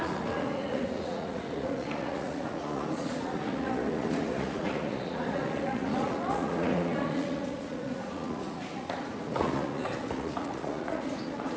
berlin, underground station charlottenburg
recorded nov 14th, 2008.
Berlin, Germany, 29 April 2009